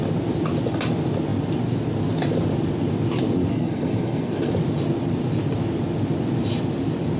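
Blueberries tipped from a plastic clamshell into a blender jar: scattered light clicks and taps of berries and plastic, over a steady low hum.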